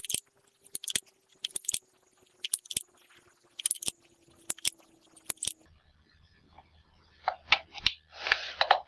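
Rubber bands being stretched and hooked onto a wooden bolt-action rubber band gun: a run of sharp clicks and snaps, often in pairs, about two a second. Near the end come several louder clattering bursts as the wooden gun is handled.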